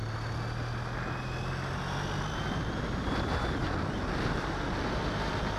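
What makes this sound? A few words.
motorcycle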